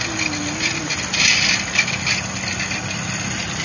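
Steady outdoor background: an even high insect drone over a low steady hum, with a brief rustle about one and a half seconds in and a small click at about two seconds.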